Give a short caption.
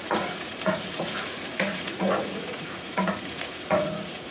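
Chopped garlic and ginger sizzling in hot oil in a frying pan, with a steady hiss and irregular scrapes and taps of a wooden spatula against the pan as they are stirred.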